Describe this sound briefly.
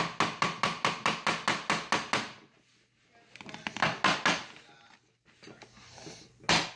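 Hammer tapping on a tool set against a glued rivet in a plastic armor belt, to break the rivet and old glue loose.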